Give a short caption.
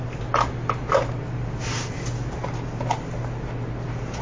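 Hands opening a cardboard box of trading cards and sliding the cards out.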